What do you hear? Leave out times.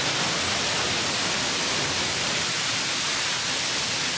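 Niagara's Horseshoe Falls pouring down just outside a rock tunnel portal: a steady, loud, hissing rush of falling water that never lets up.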